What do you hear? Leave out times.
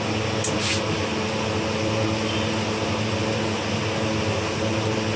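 A steady, even-pitched machine hum throughout, with a few short, sharp metallic clicks and taps from hand tools working on a disassembled scooter engine.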